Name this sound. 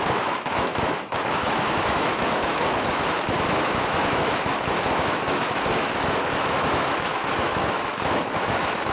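firecrackers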